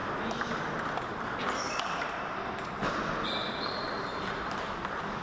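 Table tennis ball clicking sharply off paddles and the table in a rally, in a large echoing hall. There are irregular hits, a louder one about three seconds in, and a few brief high squeaks shortly after.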